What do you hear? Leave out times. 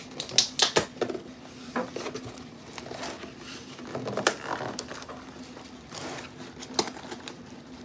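A long cardboard shipping box being opened by hand: tape and cardboard tearing, flaps pulled open.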